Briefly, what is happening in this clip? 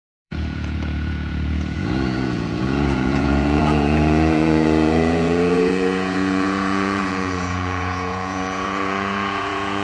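2019 Can-Am Maverick X3 side-by-side's turbocharged three-cylinder engine running and accelerating, its pitch climbing in sweeps as it revs up.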